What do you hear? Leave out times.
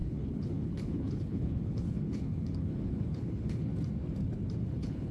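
Cabin noise of a Boeing 737 rolling fast on the runway, heard from a window seat.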